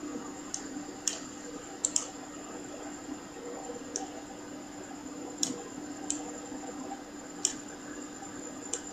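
Computer mouse clicking: about nine short, sharp single clicks at irregular intervals, two of them in quick succession a little over one and a half seconds in, over a steady background hum.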